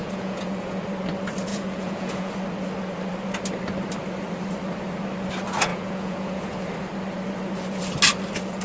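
A stiff paper template being handled against a rusted steel mower deck: soft rustling, with two short crinkles about five and a half seconds in and about eight seconds in. Under it runs a steady low electrical hum.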